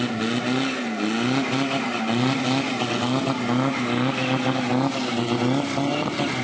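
Four-wheel-drive pickup truck's engine held at high revs under full throttle as it claws up a steep mud bank out of a flooded ditch. The pitch wavers up and down throughout.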